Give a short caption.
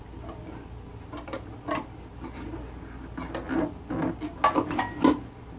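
Scattered light clicks, taps and knocks as a record changer is lowered onto its mounting springs and shifted into place in a Bakelite radio cabinet.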